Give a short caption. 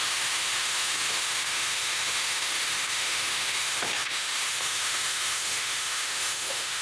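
Pork, onion, carrot, pineapple and green peppers sizzling steadily in a frying pan as they are stir-fried, with a few light knocks of the spatula against the pan.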